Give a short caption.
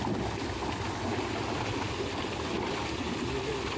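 Pond water splashing and churning as live fish thrash inside a drag net hauled into shallow water.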